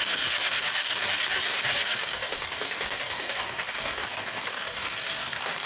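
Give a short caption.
Airsoft guns firing full-auto.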